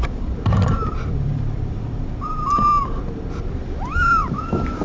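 Young kittens mewing: a few short meows, each rising and then falling in pitch, with a soft thump about a second in.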